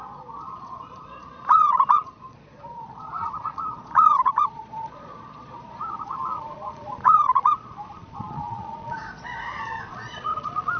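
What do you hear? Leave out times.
Zebra dove (perkutut) cooing.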